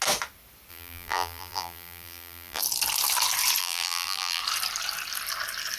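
A thin stream of water poured into a plastic measuring cup, a steady splashing fill starting about two and a half seconds in. Before it come a few light knocks as a metal rocker arm is set down on the steel bench.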